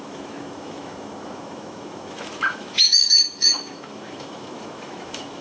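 Eurasian magpie giving a loud, harsh chatter, a quick run of about five rasping notes about three seconds in, just after one short call.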